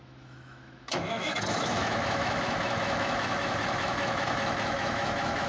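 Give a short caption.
550-horsepower Caterpillar diesel engine of a tub grinder starting: a faint hum.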